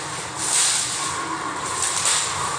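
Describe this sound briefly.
Steady street background noise, a low rumble under a hiss, with a few brief louder hissing surges.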